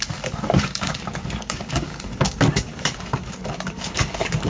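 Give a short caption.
A bag stuffed with wrapping paper crinkling and rustling in irregular crackles as a dog digs and climbs into it.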